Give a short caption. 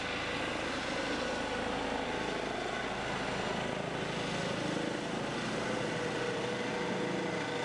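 Eurocopter EC135 air-rescue helicopter lifting off and climbing away overhead: its twin turbines and rotors run steadily and loudly, with a steady high whine over the rotor noise.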